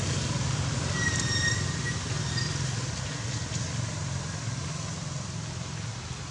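Steady low rumble of a motor vehicle's engine running, with a brief high-pitched call about a second in.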